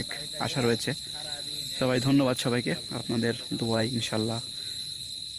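Crickets calling in a steady, continuous high-pitched trill, with a person talking over them until about four and a half seconds in.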